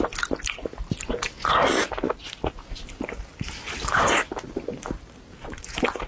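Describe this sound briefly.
Close-miked eating of soft durian flesh: wet mouth and chewing clicks.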